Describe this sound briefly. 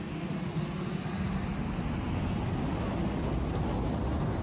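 Diesel locomotive engines running out of sight.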